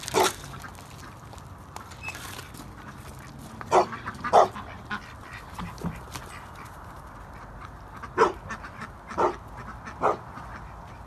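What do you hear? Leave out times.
A dog barking, about six short single barks spaced irregularly.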